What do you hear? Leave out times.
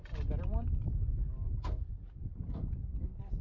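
Wind rumbling on the microphone, with indistinct men's voices scattered throughout.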